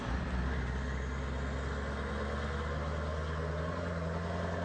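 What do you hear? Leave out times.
Scania 164L 580 V8 diesel running through open exhaust pipes, heard from the cab while the truck pulls away.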